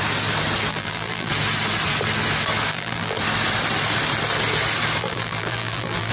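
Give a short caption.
Sliced onions and sweet peppers sizzling in a non-stick frying pan as a wooden spoon stirs them, with a few light taps of the spoon.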